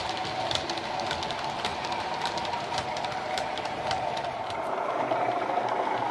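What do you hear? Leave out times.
Model Class 37 diesel locomotive's DCC sound decoder playing a recorded English Electric engine through a small Megabass speaker, with the model wagons' wheels clicking irregularly over the rail joints.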